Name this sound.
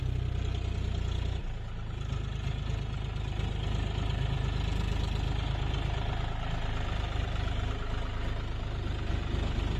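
tractor engine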